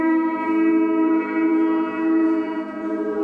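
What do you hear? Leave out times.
Large suspended gongs ringing in a sustained, loud drone rich in overtones, swelling and fading slowly, with a few soft mallet strokes now and then.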